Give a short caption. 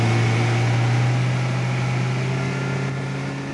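Boat's outboard motor running hard at full throttle, its note holding steady with a slight rise, over a rush of wind and water.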